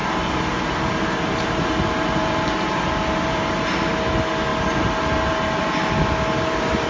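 Steady hum of a CNC turning center standing with its spindle stopped: the machine's pumps and fans running on, with a few steady tones over it.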